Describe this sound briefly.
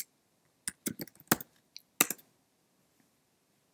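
Typing on a computer keyboard: a quick run of keystrokes.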